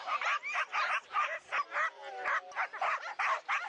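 A team of harnessed sled dogs barking and yipping, with rapid overlapping barks several a second and a drawn-out whine about halfway through. This is the excited barking of sled dogs held in harness at a race start.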